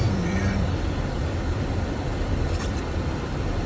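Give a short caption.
Steady low rumble of a car's tyres and engine, heard from inside the cabin while driving slowly on a snow-covered road.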